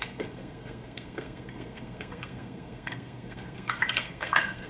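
Mussel shells clicking against each other and the glass dish as long fingernails pick through a pile of cooked mussels: scattered light clicks, coming thickest a little before the end.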